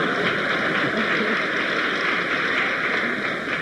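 Theatre audience applauding and laughing, a dense steady clatter of clapping that dies away near the end.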